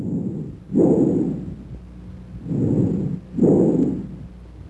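Bronchial breath sounds from a chest auscultation recording: two breath cycles, each an inspiratory sound, a short silent gap, then a louder expiratory sound.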